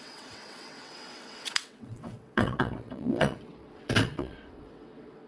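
Butane torch lighter hissing steadily as it heats shrink tubing over a copper cable lug, shut off with a click about one and a half seconds in. A few knocks and clunks follow as the torch and the heavy cable are handled on the wooden workbench.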